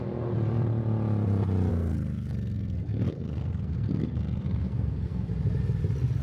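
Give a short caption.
Motorcycle engines at a drag-race start line.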